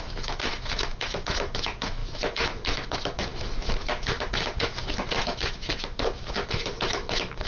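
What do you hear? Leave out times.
A deck of tarot cards being shuffled by hand: a dense, irregular run of quick card flicks and taps.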